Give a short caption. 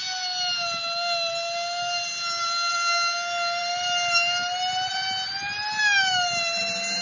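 An angle grinder fitted with a sanding pad runs against the edge of a round wooden seat blank, a noisy hiss with a faint wavering motor tone.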